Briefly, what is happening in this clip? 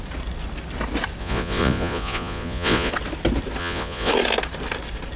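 Lumps of charcoal clinking and knocking against each other and a sack rustling as charcoal is unloaded from a kiln.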